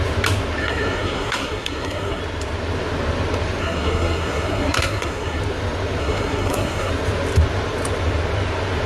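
Plastic back cover of a Samsung tablet being pried off, its clips letting go in a few sharp clicks, with a short thump near the end, over a steady low hum.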